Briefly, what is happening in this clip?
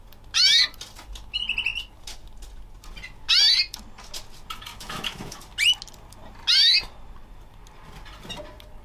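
Caged canaries calling and fluttering.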